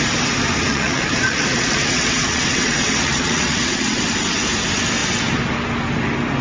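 Automatic roof tile making machine running with a steady mechanical noise and a hiss above it, rising briefly in a louder surge at the very end.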